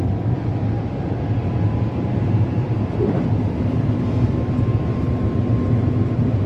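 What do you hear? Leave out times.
Keihan 7000 series electric train with a Toyo IGBT-VVVF inverter, heard from inside the car.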